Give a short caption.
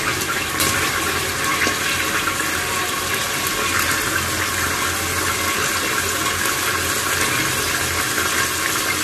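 Chopped onions frying in hot oil in a pressure cooker, a steady sizzle as they start to brown.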